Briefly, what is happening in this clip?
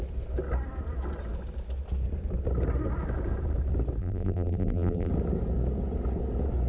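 Steady low wind rumble buffeting the microphone during an e-bike ride.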